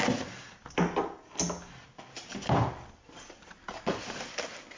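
Long cardboard box being opened by hand: a string of scrapes, knocks and rustles from the flaps and sides, the loudest about two and a half seconds in.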